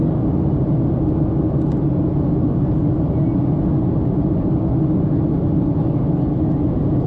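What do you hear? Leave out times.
Jet airliner in flight heard from inside the cabin beside a turbofan engine: a steady, even rush of engine and airflow noise with a low hum under it.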